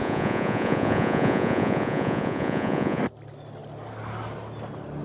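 Loud, steady rushing of wind and sea on an open boat in rough Arctic weather, which cuts off abruptly about three seconds in. A much quieter low steady hum follows, with a few faint short high chirps.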